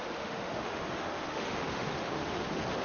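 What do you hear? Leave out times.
Ocean surf breaking and washing up a sandy beach.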